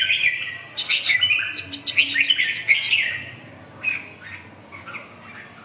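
Caged red-whiskered bulbuls calling and singing: a busy run of quick, sharp chirps and short warbled notes for about three seconds, then fainter scattered calls.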